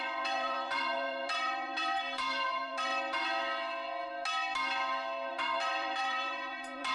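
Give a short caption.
Church bells swung full circle by hand, clanging in a rapid, even run of strokes with their ringing hum sustained underneath.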